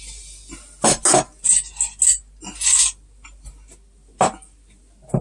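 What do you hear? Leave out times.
Glassware clinking and knocking on a hard table.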